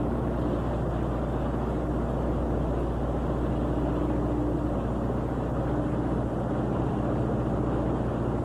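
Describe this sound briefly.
A commercial fishing boat's engine running with a steady drone, heard from on board.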